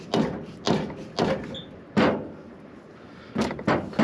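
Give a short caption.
Hammer blows on the cast-iron cylinder head of a Chevy stovebolt six, tapping it to break it loose from the rusted block.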